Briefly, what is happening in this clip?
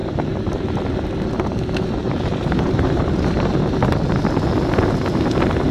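Wind buffeting the microphone over a low road rumble from a moving vehicle, growing steadily louder as speed builds.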